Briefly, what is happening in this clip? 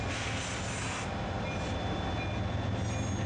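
Freight train passing: the diesel engines of road locomotives, among them a GE ES44AC in Lehigh Valley colours, run with a steady low drone as they roll by, over the rolling noise of covered hopper cars. A thin, steady high wheel squeal sits above it.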